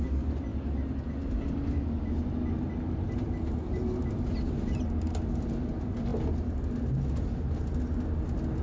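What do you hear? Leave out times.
Cabin sound of a 40-foot Blue Bird RE school bus under way: steady low rumble of its rear-mounted CNG engine with road noise.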